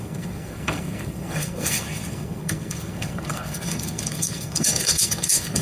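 Metal-on-metal clicks and taps from a T-handle puller being turned on the hub of a PT6 compressor turbine disk: faint and scattered at first, then a quick run of sharp metallic clicks, about five a second, from about four and a half seconds in.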